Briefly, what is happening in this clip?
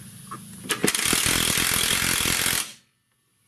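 Cordless impact wrench hammering subframe bolts up to draw the lower frame up into place.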